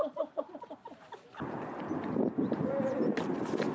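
A person laughing in quick repeated ha-ha notes that fade away over the first second and a half. Then a steady background hiss sets in with a short vocal sound in it.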